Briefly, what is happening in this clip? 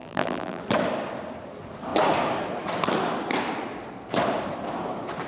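Padel rally.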